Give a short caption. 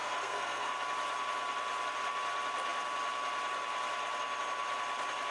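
Metal lathe running with its spindle turning and no cut being made: a loud, steady running noise with a high, even whine from the motor and gearing.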